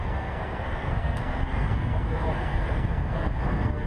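Wind buffeting the microphone of a camera riding on a moving bicycle: a loud, steady rushing noise, heaviest in the low end.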